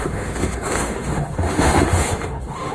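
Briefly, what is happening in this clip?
Soft, irregular rustling of a fluffy blanket and a cloth bag being handled and bundled together.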